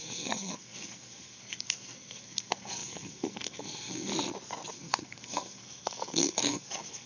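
Bulldog chewing: irregular small clicks and smacks of its jaws, with a few louder bursts about half a second, four and six seconds in.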